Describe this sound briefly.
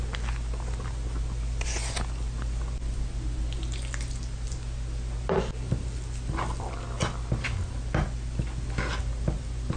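Egg fried rice tipped from a plastic takeaway container onto a metal plate.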